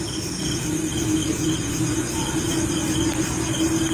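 A fork stirring milk into milk powder in a glass bowl, with a couple of light clicks late on as it touches the glass. Under it run a steady low hum and a high chirp repeating a few times a second.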